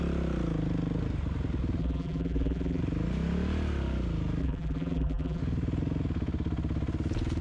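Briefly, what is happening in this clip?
Kawasaki KX450 dirt bike's single-cylinder four-stroke engine, heard from on the bike as it is ridden, revving up and dropping back again and again as the throttle is worked.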